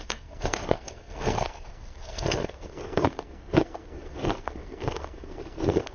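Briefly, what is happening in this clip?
Hard clear ice being bitten and chewed close to the microphone.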